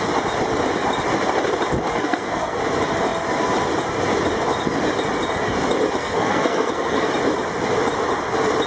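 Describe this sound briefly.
Passenger coaches of an express train passing close at speed: a steady rumble and clatter of wheels on the rails.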